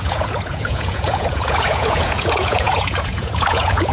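Retriever dog swimming with a duck in its mouth, water sloshing and trickling around it; about halfway through the splashes get sharper and louder as it reaches the reed edge and pushes through the shallows.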